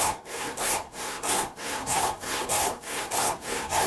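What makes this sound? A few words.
hand saw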